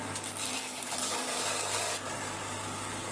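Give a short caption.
Electric wood lathe running with a steady motor hum while a hand-held turning chisel cuts into the spinning wooden blank, roughing it from square to round. The cutting is a continuous rough scraping and shaving sound that swells and eases as the tool is pressed in and moved along.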